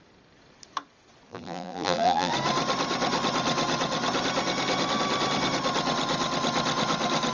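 Electric sewing machine starting just under one and a half seconds in and running a straight stitch at a steady speed: its motor whine rises and holds over a rapid, even needle ticking, then eases off right at the end. A short click comes about a second before it starts.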